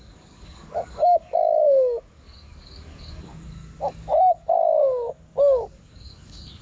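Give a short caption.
Spotted dove cooing: a short phrase of a few coos.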